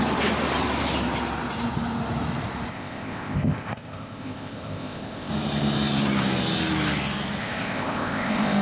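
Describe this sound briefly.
Heavy diesel trucks and motorcycles passing on a highway.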